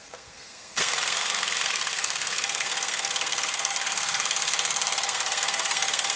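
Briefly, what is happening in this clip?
Pneumatic impact wrench running on the snowplow mounting-bracket bolts, tightening them: two long runs.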